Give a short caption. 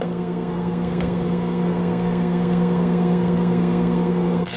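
Stick welding.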